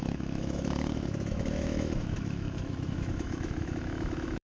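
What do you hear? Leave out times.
Kawasaki KDX two-stroke dirt bike engine heard from on board, running and revving up and down with the throttle, its pitch rising and falling.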